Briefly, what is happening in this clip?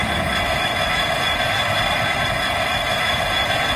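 Factory-fitted DCC sound decoder in a Bachmann Class 66 model locomotive playing the diesel engine at a steady idle through the model's small speaker, an even hum with high tones over a low rumble.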